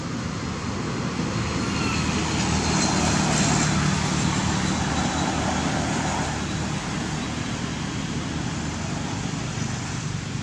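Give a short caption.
Road traffic.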